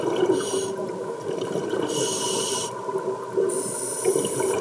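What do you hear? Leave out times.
Underwater sound of a scuba diver breathing through a regulator.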